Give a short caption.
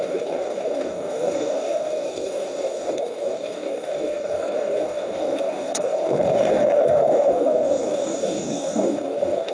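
Scuba diver breathing through a regulator underwater.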